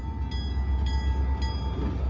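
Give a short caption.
Diesel freight locomotive horn sounding the grade-crossing warning.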